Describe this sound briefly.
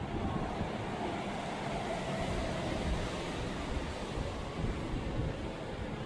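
Toei 10-300 series subway train pulling into an underground station platform: a rushing rumble of wheels and air that builds to loud and stays there, with a thin whining tone running through it.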